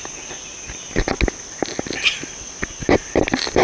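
A steady high-pitched insect drone, with scattered sharp clicks and knocks that are louder and cluster in the second half.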